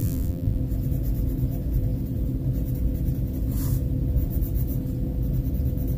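Colored pencil scratching on the paper of a coloring book as it shades in short strokes, with louder scrapes about three and a half seconds in and at the end, over a steady low hum.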